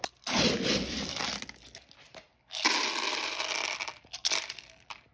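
Dry dog kibble scooped with a plastic cup from a plastic storage bin, then poured out rattling into a plastic slow-feeder bowl for about two seconds.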